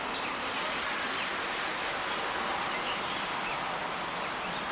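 Steady rain, an even hiss, with a few faint, short bird chirps.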